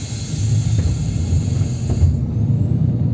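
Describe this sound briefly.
Inside a NefAZ 5299 city bus under way: a steady low engine drone and road noise.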